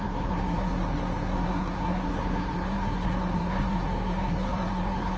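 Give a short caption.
Small ferry boat's inboard engine running steadily, heard on deck while under way.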